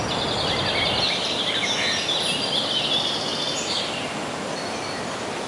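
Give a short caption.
Small woodland birds singing, with scattered chirps and fast trilling phrases over a steady background rush.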